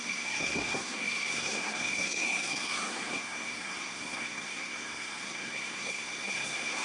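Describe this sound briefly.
C-130 Hercules turboprop transports taxiing, their four propeller engines running with a steady high-pitched whine over a rushing drone.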